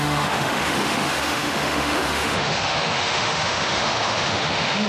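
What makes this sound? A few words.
motorboat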